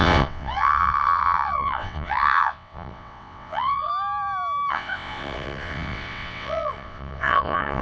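Two riders on a SlingShot reverse-bungee ride screaming and whooping. There are two long, held screams, about half a second in and about three and a half seconds in, with shorter cries between. Wind rushes on the microphone throughout.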